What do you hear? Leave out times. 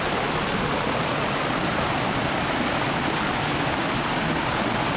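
Waterfall rushing steadily. First it is water pouring over a rock ledge up close.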